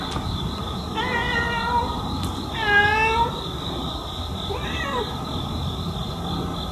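Domestic cat meowing: three meows about two seconds apart, the middle one loudest with a dipping pitch, the last one fainter and falling.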